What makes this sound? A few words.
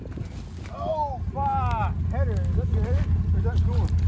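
ATV engine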